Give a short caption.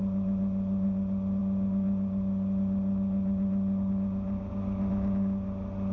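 Outboard motor running the boat at speed.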